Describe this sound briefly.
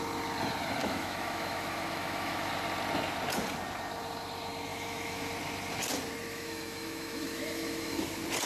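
Truck-mounted concrete pump running with a steady engine drone while pushing concrete through its boom hose.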